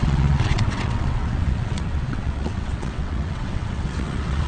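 Steady low rumble inside a car's cabin, with a few faint clicks about a half and one and a half seconds in as a plastic armrest console is pressed into place between the front seats.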